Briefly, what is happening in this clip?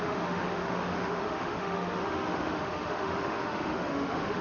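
John Deere 6068 six-cylinder diesel engine of a forwarder running steadily. The engine has blow-by and at least one dead cylinder, though it still runs fairly smoothly.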